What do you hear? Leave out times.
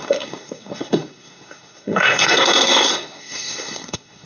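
Hard objects being handled on a desk: a few light knocks.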